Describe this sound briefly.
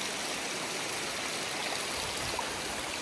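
Shallow mountain stream rushing steadily over rocks and stones.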